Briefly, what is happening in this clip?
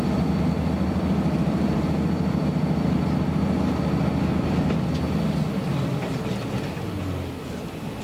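Diesel railcar heard from inside the carriage: the underfloor engine hums steadily.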